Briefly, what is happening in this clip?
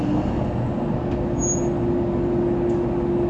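Sanriku Railway diesel railcar's engine idling.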